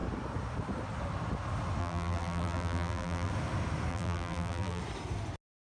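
Ferry's engine running steadily under the open-air noise of a crowded deck. The sound cuts off abruptly about five seconds in.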